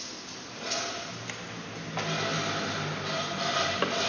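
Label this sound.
impact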